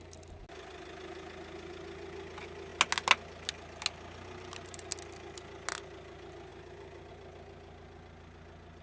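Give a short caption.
A car's engine idling steadily while a tyre rolls over and crushes brittle objects on asphalt, a terracotta clay bowl, pretzel sticks and a small plastic item. The crushing comes as a series of loud sudden cracks and crunches.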